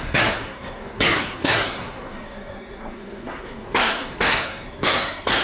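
A series of sharp knocks, about two half a second in pairs, with a quieter pause near the middle.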